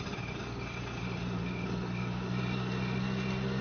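Auto-rickshaw engine running steadily as the vehicle drives, its low hum strengthening about a second in. A faint high tone pulses evenly over it.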